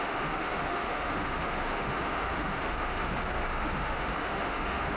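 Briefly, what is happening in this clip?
Car driving on a wet road in heavy rain.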